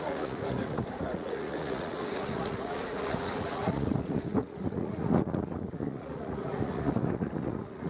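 Passenger ferry under way: its engine runs with a steady hum under a constant rush of wind across the microphone.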